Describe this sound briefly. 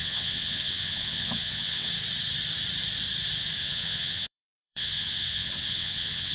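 Steady high-pitched chorus of insects droning over a low background hum.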